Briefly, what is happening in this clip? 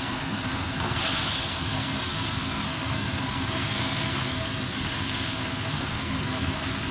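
Burger patties sizzling on a hot flat-top griddle, over a steady low hum.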